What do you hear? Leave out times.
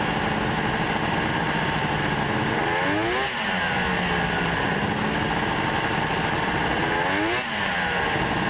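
Ski-Doo Mach Z snowmobile's two-stroke engine, ported by the owner, running under way with the revs rising and falling again and again as the throttle is worked.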